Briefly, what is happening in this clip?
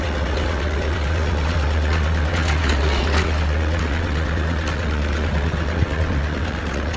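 Kubota 2.2-litre diesel engine of a Bobcat 753 skid-steer idling steadily just after a cold start, running on oil unchanged for more than eight years and clogged filters.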